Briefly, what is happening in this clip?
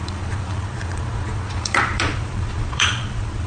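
Small plastic slime tubs being squeezed, tapped and handled as slime is emptied into a glass bowl: scattered soft clicks and squishes.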